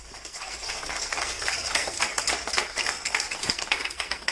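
Audience applauding, a dense patter of many hands clapping that swells about two seconds in.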